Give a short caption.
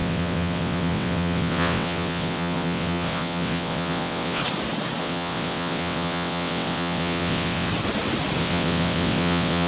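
A steady, even hiss of outdoor background noise with a low hum beneath it, broken by a few faint clicks.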